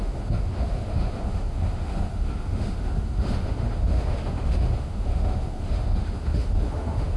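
CSX freight train's cars rolling past at close range: a steady heavy low rumble with irregular clacks and clatter from the wheels on the rails.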